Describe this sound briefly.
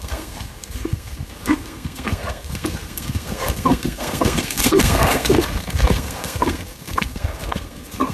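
Horse cantering loose on grass and soft dirt.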